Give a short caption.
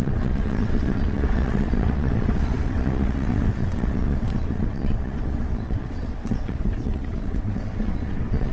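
Steady wind rush and low rumble on the microphone of a camera riding along on a Lacros Trotter, with tyre noise over brick paving.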